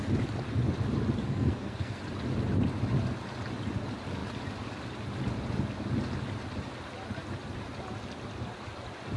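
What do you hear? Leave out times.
Wind buffeting the microphone in irregular low gusts.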